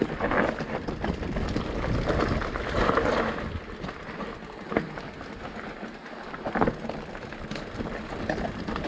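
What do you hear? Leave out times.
E-mountain bike riding down a rough dirt trail: tyres rolling and crunching over the ground, with the chain and frame rattling and knocking over bumps.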